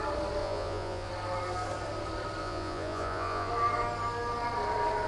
Night at Anchor - The Nile
Late night recording made at anchor along the Nile, Egypt (long version)
adhan, ambiance, ambience, ambient, anchor, boat, call-to-prayer, calm, dock, field-recording, insects, Islamic, marsh, meditate, meditation, nature, night, Nile, peaceful, pray, relaxing, religion, river, ship, spiritual, water, waves